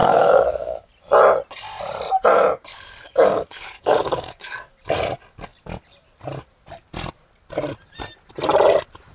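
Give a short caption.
Donkey braying.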